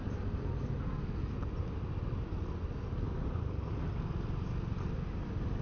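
Steady low rumble of road traffic.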